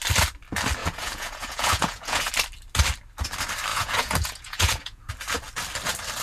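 Foil wrappers of Bowman Draft Super Jumbo trading card packs crinkling and rustling as the packs are pulled out of their cardboard box, with uneven scrapes and light knocks against the cardboard.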